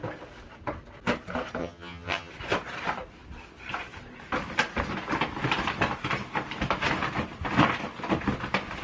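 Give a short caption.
A thin cardboard product box being pulled apart and flattened by hand: crackling, tearing and rustling.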